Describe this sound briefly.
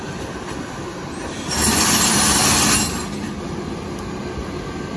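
EP2K electric locomotive running steadily as it creeps up to the passenger cars to couple.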